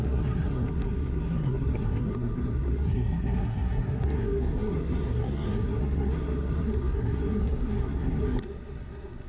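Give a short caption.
Kioti RX7320 tractor's diesel engine running steadily as heard inside its cab while driving.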